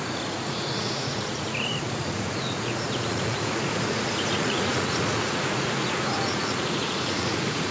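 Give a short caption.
Outdoor ambience: a steady hiss of background noise with faint, scattered bird chirps.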